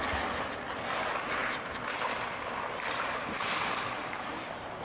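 Hockey practice on an ice rink: skate blades scraping and carving on the ice in swelling rushes, twice rising noticeably, with scattered faint clicks of sticks and pucks.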